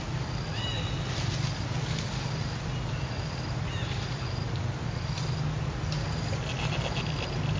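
Outdoor ambience: a short high chirp repeating about once a second, with a few other high, falling calls and a brief trill near the end, over a steady low hum.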